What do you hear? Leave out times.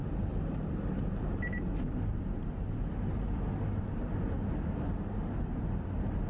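Steady road noise and engine hum of a car driving at highway speed, heard from inside the cabin.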